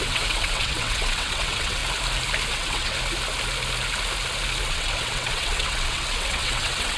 rudolstadt, anger, fountain
At the square in front of the historical Schiller theatre.
The sound of a fountain. In the background traffic and a train passing by.
soundmap d - topographic field recordings and social ambiences
Rudolstadt, Germany, October 2011